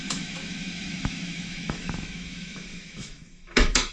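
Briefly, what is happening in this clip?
A wooden wardrobe door being opened and shut.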